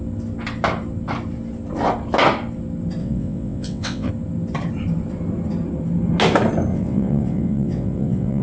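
Scattered light clicks and knocks of small chainsaw parts, screws and hand tools being handled during assembly, with louder knocks about two seconds in and about six seconds in.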